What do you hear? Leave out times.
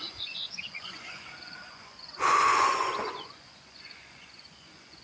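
Countryside ambience: a steady high insect trill throughout.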